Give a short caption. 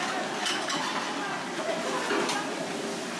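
Metal spoon clinking and scraping against a ceramic bowl while scooping rice and seaweed from broth: a scattering of short, light clinks.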